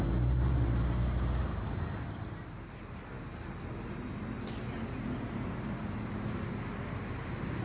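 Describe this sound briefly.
Street traffic.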